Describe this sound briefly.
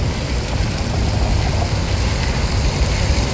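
Steady city-street background noise: a low rumble of traffic with an even hiss and no clear single event.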